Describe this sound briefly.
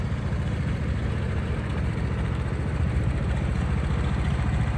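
1940 John Deere LA's two-cylinder engine running with a steady, dense firing beat as the tractor is driven at low speed.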